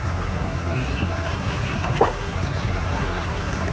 Tua - 2, Portugal - Tua no Inverno-2, Portugal
Tua, Portugal Mapa Sonoro do Rio Douro Douro River Sound Map
17 February 2014, ~11:00